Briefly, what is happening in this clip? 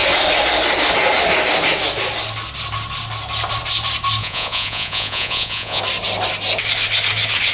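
Strip of abrasive sanding cloth pulled back and forth around a wooden knife handle clamped in a vise, shoeshine-style.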